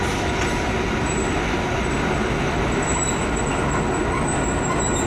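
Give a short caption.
A Class 232 diesel locomotive ('Ludmilla') passing slowly, its V16 diesel engine running with a steady whine.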